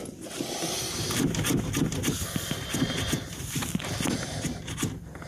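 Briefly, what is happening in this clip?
A car engine being cranked over on its starter in a cold start without catching.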